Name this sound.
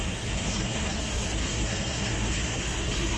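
vehicle engine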